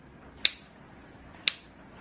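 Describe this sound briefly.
Kitchen scissors snipping through a fried pollack cutlet over a plastic container.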